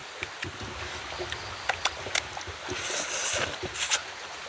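Eating by hand from a banana-leaf wrapper of steamed fish: a few short smacking clicks from chewing, and about three seconds in a brief crackly rustle of the banana leaf being picked through, over a steady low rumble.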